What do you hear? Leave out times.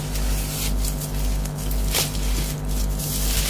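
A taped cardboard parcel being handled and turned over, its cardboard and wrapping rustling and scraping.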